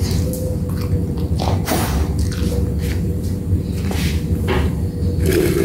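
A Dandie Dinmont terrier's claws clicking lightly on a tiled floor: a few scattered, separate clicks over a faint steady hum. Near the end a louder rustling hiss comes in.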